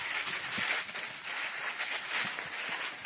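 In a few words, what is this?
leaves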